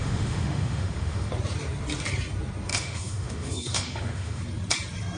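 Several short, sharp knocks and clatters over a steady low rumble.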